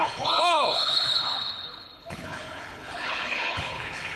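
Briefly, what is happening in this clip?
Loud shouting in a gym.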